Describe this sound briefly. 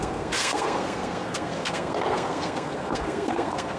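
Tennis rally.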